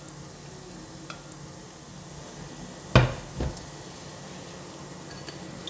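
Stainless steel wok set down on a glass-top stove with one loud clank about two and a half seconds in, followed by a smaller knock.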